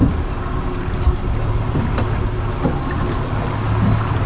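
Boat's outboard motor running steadily as a low drone, under wind and water noise, with a few light clicks.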